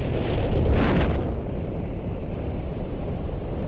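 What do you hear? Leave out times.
Wind buffeting the microphone of a camera riding along on a moving bicycle, a loud low rush.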